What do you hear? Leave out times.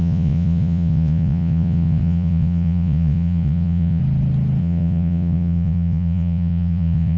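Yamaha MT-07's parallel-twin engine running under way, with wind and road noise.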